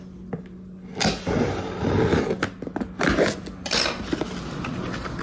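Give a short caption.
A sealed delivery package being torn open by hand: a series of short rips and crinkling rustles of the packaging, with a faint steady hum underneath.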